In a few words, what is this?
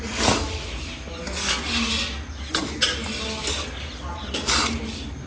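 spatula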